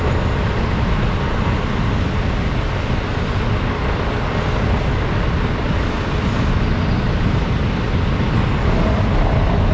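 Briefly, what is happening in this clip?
A car being driven, with steady road and tyre noise and its engine running.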